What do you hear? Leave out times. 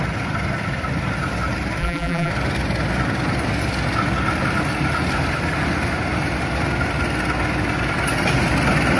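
Passenger train approaching and running past along the track.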